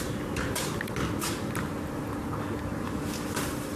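A football being juggled: a string of ball touches on the foot and leg at uneven intervals.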